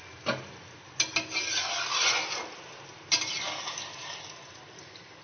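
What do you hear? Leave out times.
Brinjal curry simmering in a metal pan, with a spatula stirring it.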